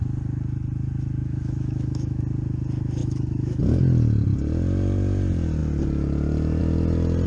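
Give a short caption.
Yamaha TT-R125 dirt bike's single-cylinder four-stroke engine running steadily at idle.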